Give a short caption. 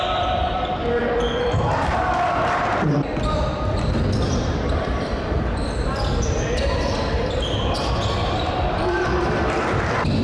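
Live sound of a basketball game in an echoing gym: a ball bouncing on the hardwood court, with players' and spectators' voices throughout.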